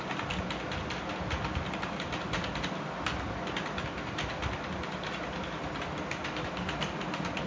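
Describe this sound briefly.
Computer keyboard being typed on: a rapid, continuous run of keystroke clicks as lines of random letters are typed.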